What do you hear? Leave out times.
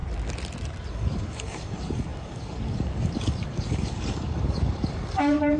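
Enclosed car-hauler semi truck's horn tooting three short times at one steady pitch, over the low rumble of the truck rolling out.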